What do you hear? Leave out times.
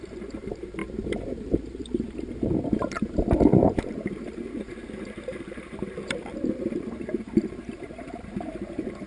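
Water gurgling and trickling steadily in an aquaponics fish tank.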